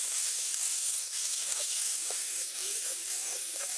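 Potato and small-fish curry frying in hot oil in a wok, a steady sizzle, with a metal spatula stirring and scraping in the pan.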